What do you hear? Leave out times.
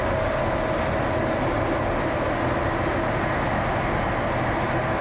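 Jet engine and airflow noise heard inside the MiG-23UB's cockpit as the aircraft climbs out after takeoff. It is loud and steady throughout.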